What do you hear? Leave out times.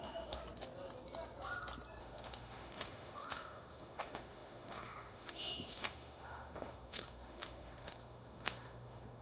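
Close-up eating sounds of a person chewing mouthfuls of rice and curry eaten by hand: wet mouth clicks and smacks throughout.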